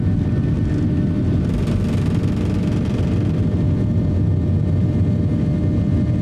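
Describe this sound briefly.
Inside the cabin of a Boeing 737-800, its CFM56-7B turbofan engines running at takeoff thrust: a loud, steady rumble with steady engine hum lines, as the jet leaves the runway and climbs.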